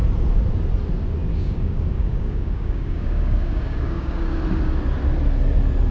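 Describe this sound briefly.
Road and engine noise of a car driving on a winding mountain road, heard from the car.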